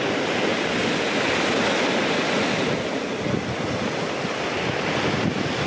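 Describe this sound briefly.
Surf breaking and washing over a steep shingle beach, a steady rushing noise, with wind buffeting the microphone in a gusty low rumble.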